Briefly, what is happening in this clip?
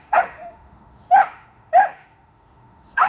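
Young Belgian Malinois puppy barking.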